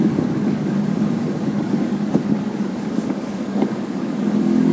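Inside a moving car: steady engine and road noise while driving slowly on a wet road, with a few faint clicks and the engine note swelling briefly about four and a half seconds in.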